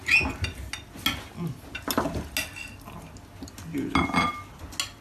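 Forks and knives clinking against dinner plates during a meal, several sharp separate clinks with a short ring.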